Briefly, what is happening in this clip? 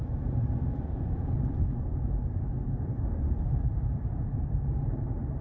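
Steady low rumble of a car driving in city traffic, heard from inside the cabin.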